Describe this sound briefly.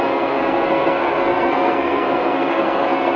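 Metal clicks and taps of the Wohlhaupter boring head being adjusted by hand for about half the time.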